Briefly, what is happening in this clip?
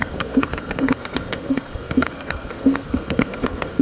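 Handling noise from a small action camera jostling as it is carried along a dirt trail.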